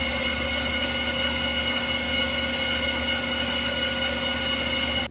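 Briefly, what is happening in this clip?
Metal lathe running, its motor and gears giving a steady whine at several pitches.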